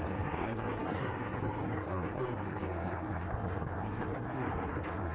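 Motorcycle riding at a steady pace: dense wind rush buffeting the microphone over a steady low engine hum.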